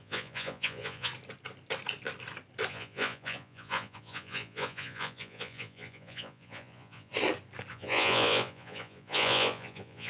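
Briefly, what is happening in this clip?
Close-miked slurping of instant ramen noodles in several loud bursts.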